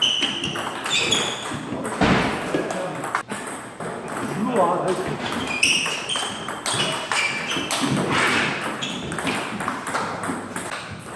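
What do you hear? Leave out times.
Table tennis rallies: the celluloid ball clicking sharply off the rubber rackets and bouncing on the table in quick series, with people's voices in the room.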